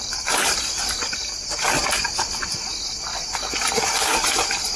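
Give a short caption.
Steady high-pitched chorus of insects, with scattered soft clicks and rustles throughout.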